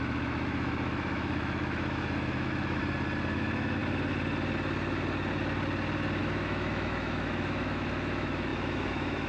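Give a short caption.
Scrambler motorcycle engine running under way.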